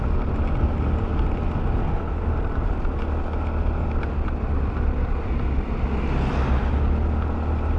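Steady low rumble of wind on the microphone and engine noise from riding a vehicle, with a brief louder swell about six seconds in.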